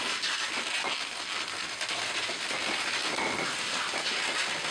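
Twisted latex modelling balloons rubbing and squeaking against each other as hands press and adjust them, with a couple of sharper squeaks, about a second in and past the middle.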